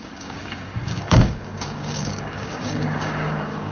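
A single loud bang a little over a second in, followed by a steady low engine hum from a running vehicle or machine.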